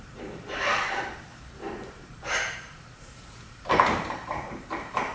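Metal parts of a milling machine's leadscrew and power-feed drive being handled and fitted: a few scraping slides, then a sharp metallic clank about four seconds in with a brief ringing note, followed by a string of light clicks and taps.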